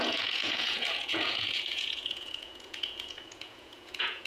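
Chana dal and urad dal frying in hot oil in a nonstick pan, stirred with a spatula at first. The sizzle dies away over the first two seconds, leaving scattered light crackles, and a short burst of sizzling comes near the end.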